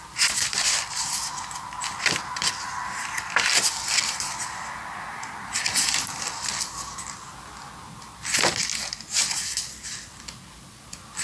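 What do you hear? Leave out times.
Spiral-bound sketchbook being handled and its pages turned: paper rustling with scattered sharp clicks and taps, over a faint steady hum.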